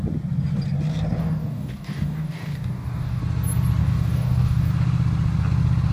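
Off-road vehicle engine running steadily at low revs while crawling over rock ledges, getting louder about halfway through.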